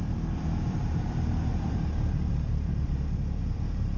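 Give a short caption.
ATV engine running under way on a trail.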